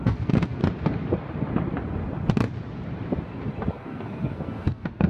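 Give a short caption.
Fireworks display: aerial shells bursting in a dense, continuous barrage of overlapping sharp bangs.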